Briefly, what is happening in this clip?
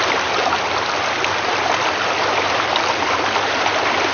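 River water flowing, a steady rush that holds even throughout.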